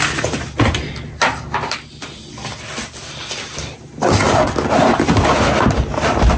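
Handling noises of unboxing packaging: a few light clicks and taps, then steady rustling of paper and packaging from about halfway through.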